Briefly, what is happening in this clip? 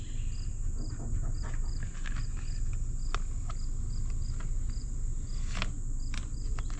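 Insects singing outdoors.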